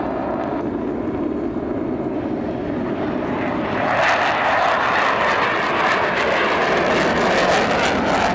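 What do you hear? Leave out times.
Jet engine noise from USAF Thunderbirds F-16 Fighting Falcons flying overhead.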